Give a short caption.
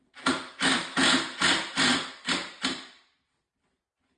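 Cordless drill with a Torx bit driving a 2 1/4-inch screw through one cabinet face frame into the next.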